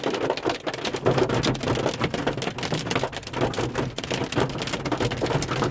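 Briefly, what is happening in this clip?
Hail hitting a car's roof and windshield, heard from inside the cabin: a dense, steady patter of many small impacts.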